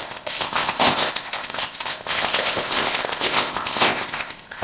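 Shiny plastic blind-bag toy packet crinkling and crackling as it is handled and torn open by hand, dying down near the end.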